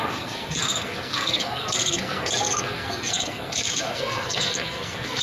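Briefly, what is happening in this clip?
Begging calls of a 13-day-old budgie chick being hand-fed from a cup.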